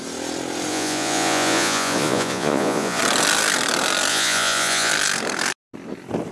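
ATV engine revving as the quad bike climbs the slope, rising a little in pitch, then louder and rougher as it comes close and passes. It stops suddenly about five and a half seconds in.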